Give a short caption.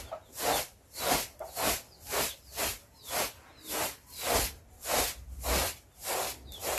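Birds, chicken-like, cheeping rapidly in short high falling notes, with a few loud thuds among them.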